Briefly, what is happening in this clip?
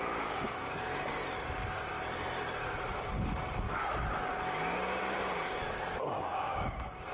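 Triumph Tiger Explorer XCa's 1215cc three-cylinder engine pulling at low speed, its revs rising and falling again and again as the clutch is fed in and out for grip in deep muddy ruts.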